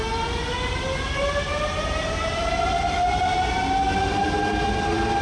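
Electric train's motor whine rising steadily in pitch as the train accelerates, then levelling off to a steady tone, over the rumble of the train on the track.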